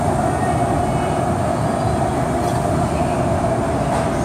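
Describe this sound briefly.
CNC turret punch press standing powered up and running without punching: a steady, loud mechanical hum with a constant mid-pitched whine. A few faint clicks come through it.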